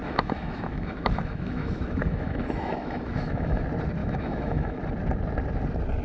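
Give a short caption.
Wind noise on the microphone of a moving bicycle.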